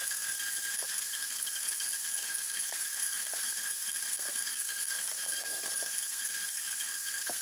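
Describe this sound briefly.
Home-built 3/4-inch scale Heisler live steam locomotive running on compressed air: a loud steady hiss of exhausting air with a steady whine, a fast regular ticking and a few irregular knocks. It is still running somewhat rough, which the builder thinks the axle-driven feed water pump, the rod adjustments or the valve eccentric timing may need adjusting to cure.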